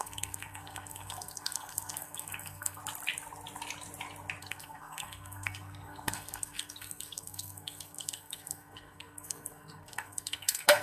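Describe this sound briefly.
Lumpiang Shanghai spring rolls deep-frying in hot oil at medium heat: a steady crackling sizzle.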